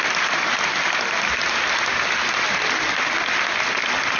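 A large audience applauding steadily: dense clapping from many hands, continuous with no let-up.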